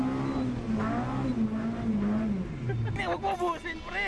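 Mitsubishi Lancer MX's MIVEC four-cylinder engine under hard acceleration, heard from inside the cabin: the revs climb, hold high, then fall away about two and a half seconds in. A voice follows near the end.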